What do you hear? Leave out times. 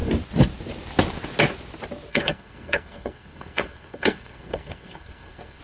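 Hard plastic clicks and knocks as a Ryobi ONE+ battery is put into the Ryobi ONE+ propane heater and the heater's housing is handled.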